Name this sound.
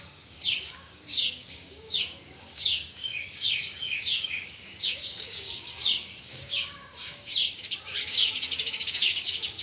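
bird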